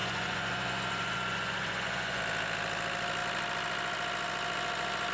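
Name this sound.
diesel engine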